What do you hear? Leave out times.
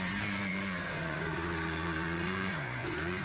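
1994 Yamaha Blaster 200's single-cylinder two-stroke engine being ridden hard, its pitch rising and falling over and over as the throttle is opened and closed.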